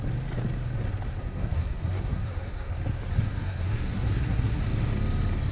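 Motorcycle engine running steadily at low road speed, its pitch shifting slightly with the throttle.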